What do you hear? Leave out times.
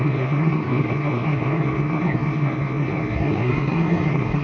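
River water-pumping machine running steadily, a loud, even mechanical drone.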